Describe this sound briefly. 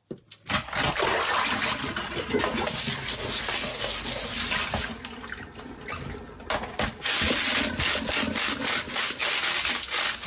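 Water splashing and dripping in a steel sink as live crabs are rinsed and handled by hand in plastic bowls, with sharp clicks of shells against plastic.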